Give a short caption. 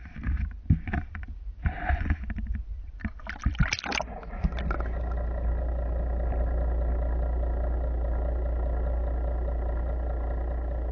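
Water splashing and sloshing against a camera as it is dipped into the sea beside a boat's hull, in irregular bursts.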